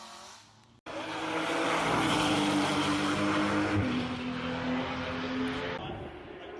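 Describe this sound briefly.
A run of short clips of sports car engines revving and accelerating away, the engine note rising and falling in pitch several times, with abrupt cuts between clips.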